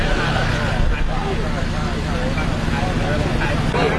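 Several people talking in the background over the steady low rumble of idling vehicle engines.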